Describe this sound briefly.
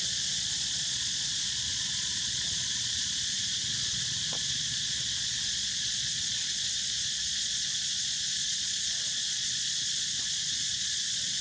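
A dense chorus of insects drones steadily and unbroken.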